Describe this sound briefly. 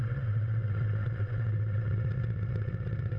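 Triumph Thunderbird Storm's parallel-twin engine running steadily while the motorcycle cruises along a road, heard from a bike-mounted camera.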